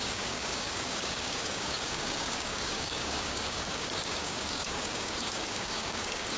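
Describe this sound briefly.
Gentle rain falling steadily: an even hiss with scattered sharper drips.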